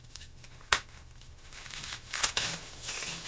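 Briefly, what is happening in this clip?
Dyed gym chalk chunks crushed and crumbled between bare hands: dry crunching with many irregular sharp snaps and crackles.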